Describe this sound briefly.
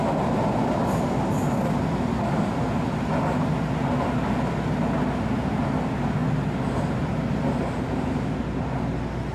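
Interior running noise of a Toei Oedo Line 12-000 series linear-motor subway car in a tunnel.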